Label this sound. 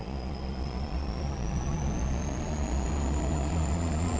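diesel locomotive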